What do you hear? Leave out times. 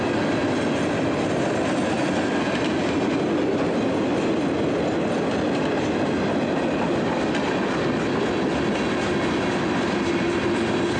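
Freight train cars (boxcars, gondolas and covered hoppers) rolling past close by at a steady speed. Their steel wheels make a loud, even rumble and clatter on the rails.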